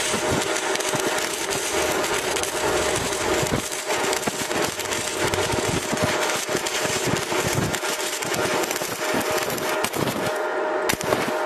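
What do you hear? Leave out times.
Stick (SMAW) welding arc on 1.5 mm sheet steel, crackling steadily as the bead is run.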